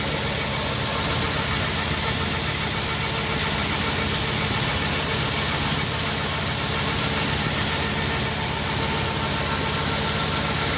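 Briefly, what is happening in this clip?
Milking system's vacuum pump running steadily during the pre-rinse, with a strong hiss of warm water and air being sucked through the milking clusters and lines. It is a constant machine hum under the hiss, with no change in pace.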